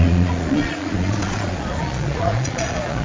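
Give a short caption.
Busy open-air food-stall background.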